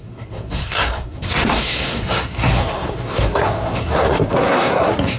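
Hands handling parts in foam-packed cardboard packaging: irregular rustling, rubbing and soft knocks of foam and printer parts being moved, ending in one sharp knock.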